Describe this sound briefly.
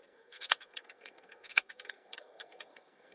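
Scattered clicks, knocks and rattles of a standing-desk steel frame being screwed to its particleboard top with a cordless drill.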